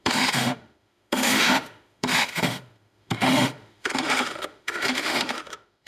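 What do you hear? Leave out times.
A knife scraping thick frost off the inside walls of a freezer.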